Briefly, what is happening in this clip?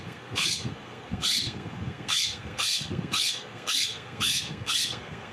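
Indian ringneck parakeets screeching during a squabble.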